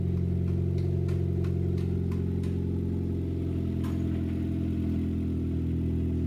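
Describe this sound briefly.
Nissan Sentra engine running at idle after its water-contaminated fuel was flushed and replaced, loud and steady, with a massive exhaust leak.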